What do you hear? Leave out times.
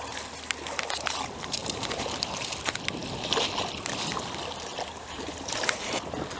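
Oars rowing a small wooden dinghy: water splashing and swishing, with frequent sharp, irregular clicks and knocks from the oars working in their rowlocks.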